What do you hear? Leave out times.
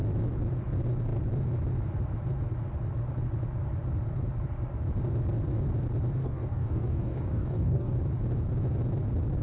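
A steady, unchanging low rumble with a faint hiss above it, picked up by an outdoor webcam's microphone.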